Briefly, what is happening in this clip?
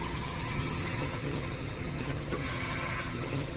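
JCB 3DX backhoe loader's diesel engine running steadily under working load, with scattered knocks and clanks as the backhoe bucket works the soil.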